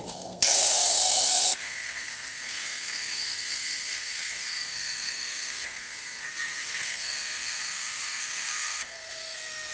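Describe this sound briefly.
Angle grinder cutting a zigzag crown pattern into a metal tube clamped in a vise.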